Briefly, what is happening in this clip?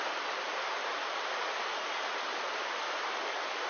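Flowing stream water, a steady even rush with no distinct splashes.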